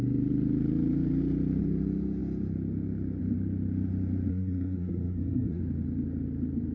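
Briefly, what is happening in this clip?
Yamaha Ténéré 700's 689 cc parallel-twin engine, on its stock exhaust, running steadily while the bike is ridden. It eases off briefly.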